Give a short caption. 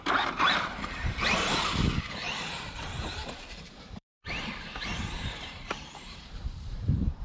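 Traxxas Wide Maxx RC monster truck's brushless electric motor and drivetrain whining, rising and falling in pitch as it speeds up and slows.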